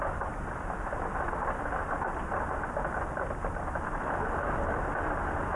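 Rain falling and pattering on a window pane: a dense, steady patter of countless small drops, with a steady low rumble underneath.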